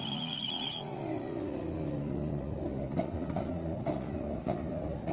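Car doing a burnout: the engine revs hard as the rear tyres spin and smoke, with a high wavering tyre squeal early on. Several sharp cracks come in the second half.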